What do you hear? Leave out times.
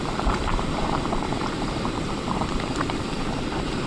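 Water boiling in a small pot on a backpacking canister stove: a steady bubbling hiss with scattered small clicks and crackles.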